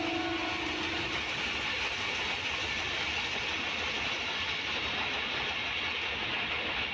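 Passenger train running past on its track, a steady noise of the coaches going by. A train horn's held note sounds at the start and stops about a second in.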